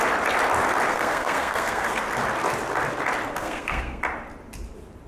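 Audience applauding, dying away about three and a half seconds in into a few last scattered claps.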